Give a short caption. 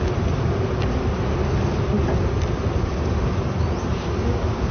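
Steady buzzing of a honey bee colony in an open hive, thousands of bees on the frames being lifted and moved during an inspection.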